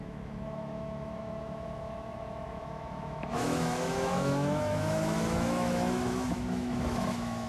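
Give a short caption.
Nissan 370Z's VQ37VHR V6 with Stillen Gen 3 cold-air intakes, heard from inside the cabin during a 40 mph roll.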